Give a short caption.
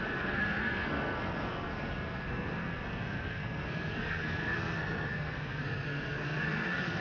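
Snowmobile engine running steadily while riding along a groomed trail, heard from the sled, with a steady high whine over the engine note.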